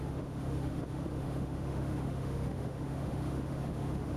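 Motorboat engine running steadily as the boat tows wakeboarders, a constant low hum, with wind on the microphone and water rushing from the wake.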